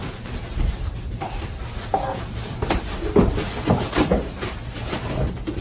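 Rustling and crinkling of a grey protective bag being handled and pulled open around a robot vacuum, with a few short handling knocks against the pulp cardboard packing tray.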